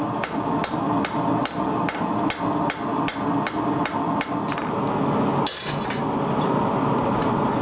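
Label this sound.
hammer on anvil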